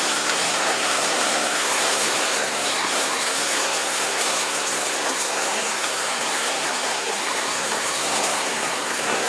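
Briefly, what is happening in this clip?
Small river waves lapping and washing against a stony shore, a steady wash with a few faint ticks.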